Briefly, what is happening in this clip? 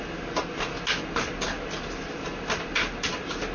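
Tarot cards being handled and laid down: a dozen or so light, irregular clicks and soft slaps.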